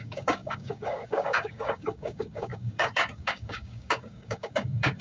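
A spoon stirring and scraping in a cooking pot: a run of irregular short clicks and scrapes, several a second.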